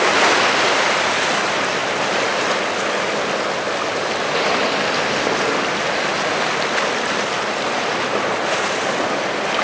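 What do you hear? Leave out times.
Waves breaking and washing in a rough ocean inlet, with wind on the microphone; the rush of water rises and falls in several surges.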